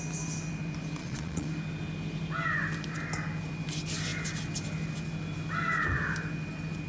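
A crow cawing a few times in the background, the loudest calls about three and six seconds in, over a low steady hum.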